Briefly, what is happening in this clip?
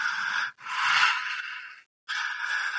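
A man's heavy, laboured breathing: a string of hard breaths and exhales, each broken off by a short silence, from the strain of lifting and turning a 125 lb battery pack.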